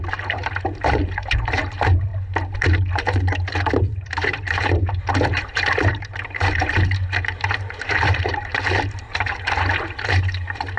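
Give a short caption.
Water slapping and splashing against the nose of a stand-up paddleboard and a camera mounted on it, in quick irregular bursts over a steady low rumble.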